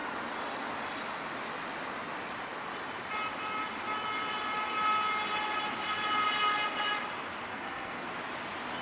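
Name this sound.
train horn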